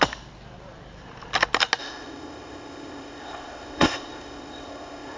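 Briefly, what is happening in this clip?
Airsoft guns firing in the woods.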